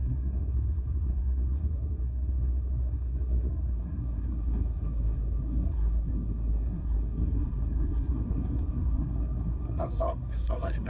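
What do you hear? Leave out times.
Steady low rumble of a car's engine and tyres on the road, heard from inside the cabin while driving.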